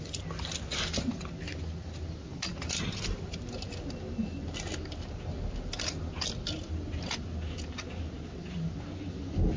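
Small toy vehicles being handled: irregular light clicks and clatter of hard pieces knocking together, loudest a little after two seconds in.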